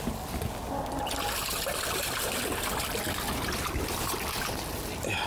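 Water streaming and dribbling off a mesh fish keep net as it is hauled up out of the lake, with a louder splash near the end.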